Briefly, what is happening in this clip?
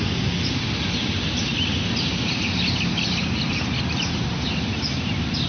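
Small birds chirping and twittering again and again.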